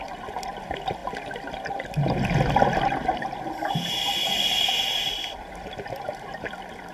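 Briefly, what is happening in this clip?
Scuba diver breathing through a demand regulator underwater.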